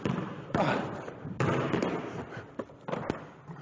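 Basketball dribbled on a hardwood gym floor and passed hard off the wall, then put up for a layup. About eight sharp bangs at uneven spacing, the loudest under a second in, each ringing briefly in the large gym.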